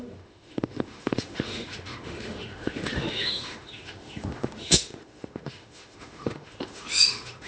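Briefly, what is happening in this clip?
Budgerigars in an aviary: wings flapping now and then.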